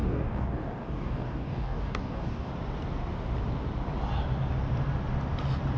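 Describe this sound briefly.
Wind and road noise on an action camera's microphone while riding a bicycle through city traffic: a steady low rumble with a few brief, sharp higher sounds over it.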